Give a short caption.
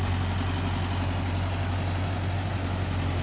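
Mahindra Yuvo 585 4WD tractor's 50 hp direct-injection diesel engine running steadily under load as it drives a rotavator through flooded paddy mud, with a steady low drone.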